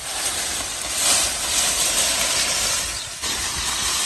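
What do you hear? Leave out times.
Dry reed stalks rustling and crackling as they are handled and pressed into a tied bundle.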